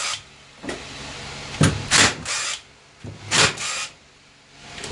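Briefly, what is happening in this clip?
Staple gun driving staples through wire mesh into a wooden frame.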